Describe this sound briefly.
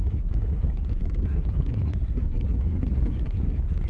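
Strong wind buffeting the microphone: a loud, steady low rumble with no clear engine note standing out above it.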